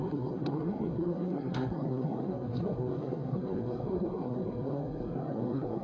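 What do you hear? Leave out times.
Forge blower running steadily, with a few faint clicks over it.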